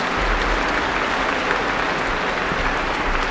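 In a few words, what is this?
applause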